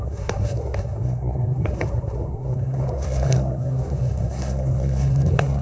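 An engine running steadily, its hum growing gradually louder, with scattered light clicks and knocks.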